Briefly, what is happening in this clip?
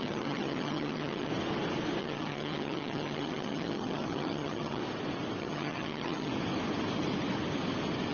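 Baltic Sea surf: small waves breaking and washing up a sandy beach in a steady rush of foam that swells and eases a little.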